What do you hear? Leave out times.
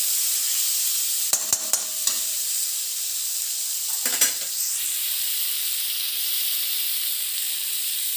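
Chopped tomatoes sizzling in hot oil with onion and spice masala in a steel kadhai, with a metal spatula scraping and clinking against the pan a few times.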